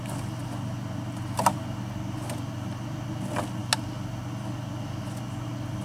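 A steady low mechanical hum, with a few short clicks over it: the loudest about one and a half seconds in, another sharp one near four seconds.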